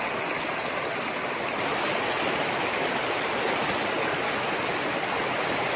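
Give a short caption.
A small mountain stream running high with snowmelt, rushing over rocks and riffles in a steady rush of water.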